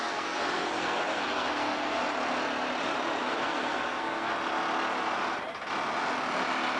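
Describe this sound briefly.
A small engine running steadily at constant speed.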